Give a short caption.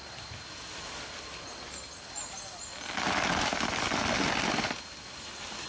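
Two bursts of rustling and crackling from an elephant shaking a coconut palm with its trunk, the fronds thrashing.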